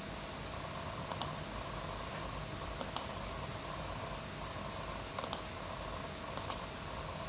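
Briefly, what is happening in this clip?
Computer mouse clicking as components are placed in a schematic program.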